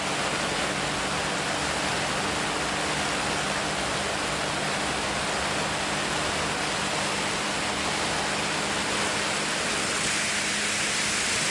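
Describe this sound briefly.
Steady rush of airflow over the camera's microphone in flight, an even unbroken noise with a faint low hum underneath.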